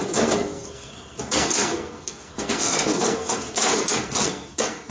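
Handling noise of a flat panel being folded up into a box: irregular rustling and knocking, two or three short sounds a second.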